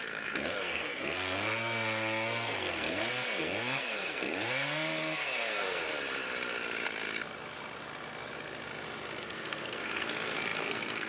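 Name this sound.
chainsaw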